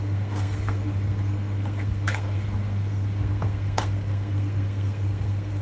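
A spoon stirring wet, dressed black fungus (wood ear mushroom) salad in a plastic bowl, giving a few light clicks and squishes, over a steady low hum.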